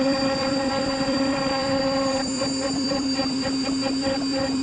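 CNC router spindle running with a steady whine while its V-bit carves a pattern into an oak board. From about halfway a rapid, uneven rasping from the bit cutting the wood joins in.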